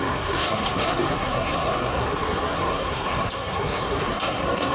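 Blacksmith's forge fire burning under its air blast: a steady hiss with a faint hum, crackling, and a few light metal clicks. A piece of steel is heating in the fire toward welding heat.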